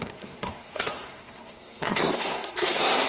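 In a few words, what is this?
impact wrench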